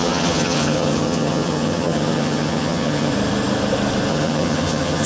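A car engine running steadily at low speed as a tyre rolls slowly over balls of crumpled aluminium foil. A few faint crinkles and clicks come from the foil, the sharpest near the end.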